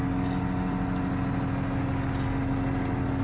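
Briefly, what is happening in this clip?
Fishing boat's engine running at a steady speed, an even, unchanging hum.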